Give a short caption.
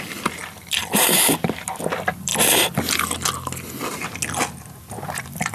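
Close-miked eating of cup instant noodles: chewing and mouth noises, with several loud slurps of noodles.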